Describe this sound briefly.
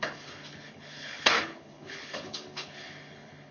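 Wooden bobsled runners with bolted iron straps being shifted by hand on sawhorses: a few sharp knocks and clanks with rubbing in between.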